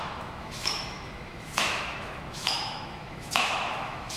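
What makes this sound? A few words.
footsteps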